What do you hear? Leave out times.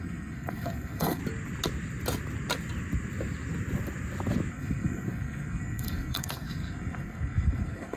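A long-handled hoe chopping and scraping into loose, stony soil, making irregular sharp strikes over a low background rumble.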